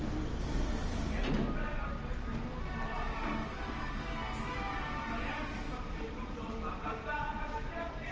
C. Felipe B. Martínez Chapa, Hispano, León, Gto., Mexico - Caminando dentro de The Home Depot, León Guanajuato, por todas las secciones de la tienda.
Walking inside The Home Depot, Leon Guanajuato, by all the sections of the store.
I made this recording on September 13th, 2021, at 1:33 p.m.
I used a Tascam DR-05X with its built-in microphones and a Tascam WS-11 windshield.
Original Recording:
Type: Stereo
Caminando dentro de The Home Depot, León Guanajuato, por todas las secciones de la tienda.
Esta grabación la hice el 13 de septiembre de 2021 a las 13:33 horas.
Usé un Tascam DR-05X con sus micrófonos incorporados y un parabrisas Tascam WS-11.
Guanajuato, México, 13 September 2021, ~14:00